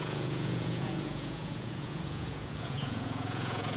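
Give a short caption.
Motor vehicle engines running nearby and passing.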